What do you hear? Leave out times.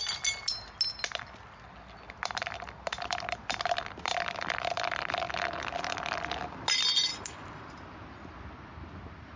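Glass bottles clinking and knocking against each other, each knock ringing on in a high tone, with a few louder crashes of glass breaking.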